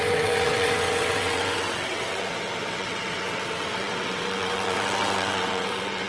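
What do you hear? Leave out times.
Hoover upright vacuum cleaner running steadily as it is pushed over a rug.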